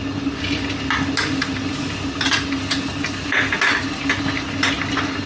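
Ginger and garlic paste frying in oil in a steel pot, with a faint sizzle over a steady low hum. A metal spoon clinks and scrapes against the pot about seven times.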